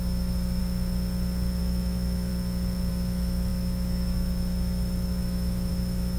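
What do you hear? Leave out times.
A steady low electrical hum with a faint thin high whine above it, with no sound of the demolition itself.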